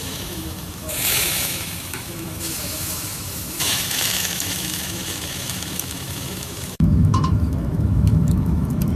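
Chicken sizzling in a wire grill basket over hot charcoal: a soft hiss that swells twice, with a few faint crackles. About six and a half seconds in, the sound cuts abruptly to a louder low rumble.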